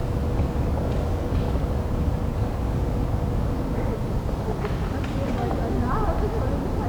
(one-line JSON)
{"title": "Berlin: Vermessungspunkt Friedel- / Pflügerstraße - Klangvermessung Kreuzkölln ::: 18.09.2010 ::: 02:19", "date": "2010-09-18 02:19:00", "latitude": "52.49", "longitude": "13.43", "altitude": "40", "timezone": "Europe/Berlin"}